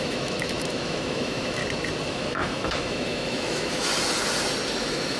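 Steady air hiss of an 858D hot air rework station blowing at full airflow, with a faint steady high whine. Two sharp clicks come about two and a half seconds in, and the hiss turns brighter for about a second past three and a half seconds in.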